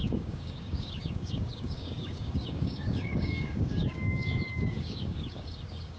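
Horses' hooves galloping on soft dirt, dull irregular thuds, under a continuous chatter of many small birds chirping. Midway, a thin steady whistle is held for about a second and a half.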